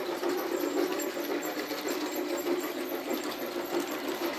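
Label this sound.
model train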